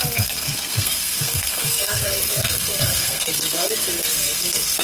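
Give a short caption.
Chopped onion and smoked ribs frying in pork lard in a cauldron, sizzling with sharp crackles.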